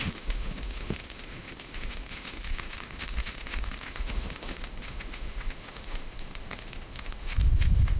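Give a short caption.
White-tailed deer hooves crunching in packed snow: a run of small, irregular crackling crunches.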